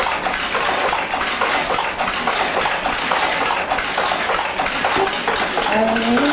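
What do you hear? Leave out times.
Tweed loom running while weaving, a steady dense mechanical clatter of many rapid clicks and clacks.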